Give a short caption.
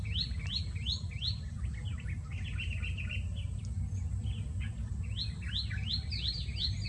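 Small songbird calling.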